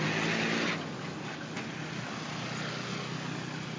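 A motor vehicle's engine, loud for about the first second and stopping abruptly, followed by a steady, quieter background noise.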